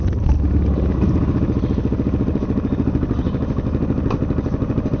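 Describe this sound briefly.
Onboard sound of a 250 cc trail motorcycle running at low speed on a dirt trail, the engine rumbling steadily.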